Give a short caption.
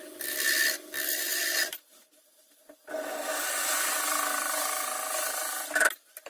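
Wood lathe turning a small wooden blank, a hand-held turning tool scraping and cutting the spinning wood with a steady rasping hiss.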